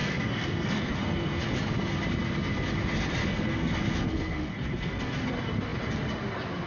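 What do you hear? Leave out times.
Lisbon Tram 28 streetcar running along its rails, heard from aboard: a steady rumble and rattle of the car with scattered clicks, a low motor whine that rises and falls slightly with speed, and a thin steady high tone.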